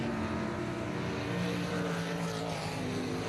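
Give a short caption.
Several winged sprint cars racing on a dirt track, their engines running flat out and rising and falling in pitch again and again as the cars pass and lift and accelerate through the turn.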